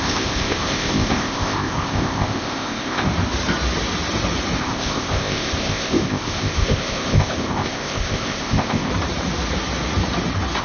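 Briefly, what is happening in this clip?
Industrial three-head belt sanding machine running with plywood sheets passing through it: a steady rushing noise with scattered faint clicks and a faint steady whine.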